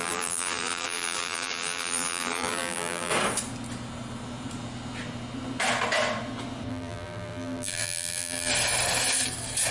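Gas torch flame hissing loudly as it heats a steel bearing adapter ring clamped in a vise, cutting off a little under three and a half seconds in, with a few clicks about five and a half seconds in. About seven and a half seconds in there is a higher hiss as the hot ring is quenched in a bucket of water, which is meant to shrink the ring for a tighter press fit on the axle spindle.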